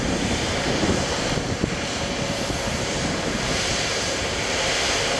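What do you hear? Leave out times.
Wind buffeting the microphone in uneven gusts, over a steady low rumble.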